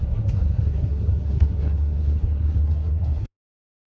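Steady low rumble, like road noise inside a moving vehicle, with a few faint ticks. It cuts off suddenly about three and a half seconds in.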